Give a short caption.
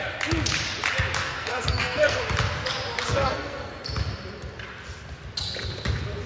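A basketball bouncing on a hardwood gym floor, with players' voices echoing in a large gymnasium.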